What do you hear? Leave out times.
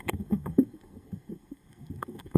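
Water sloshing and slapping against a boat hull, heard through an underwater camera.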